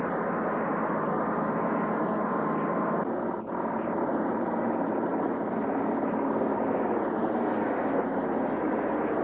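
Four-engine turboprop patrol aircraft, a US Navy P-3 Orion, flying low overhead: a steady, loud engine drone whose tones shift as it passes, one sliding down in pitch near the end. The sound dips briefly about three and a half seconds in.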